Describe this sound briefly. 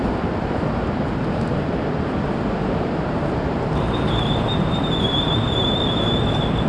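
Rail vehicle running on its tracks, a loud steady running noise.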